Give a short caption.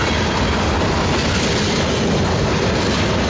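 Freight train of steel ore hopper cars rolling past close by: a steady rumble and clatter of wheels on the rails.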